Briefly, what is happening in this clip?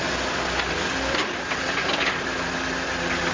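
Volvo crawler excavator's diesel engine running steadily under working load as the machine swings and digs, with brush and wood debris crunching.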